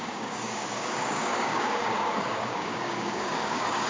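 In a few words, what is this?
train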